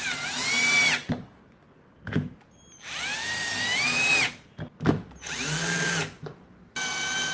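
Cordless drill/driver driving the screws of a plastic junction box's lid: four runs of motor whine, each a second or two long, the pitch bending down and up during a run. Small clicks fall in the gaps between runs.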